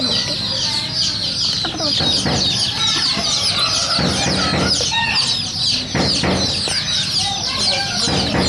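A brood of chicks peeping without a break: many high, short cheeps that slide down in pitch and overlap one another. Several louder, lower sounds come through at intervals.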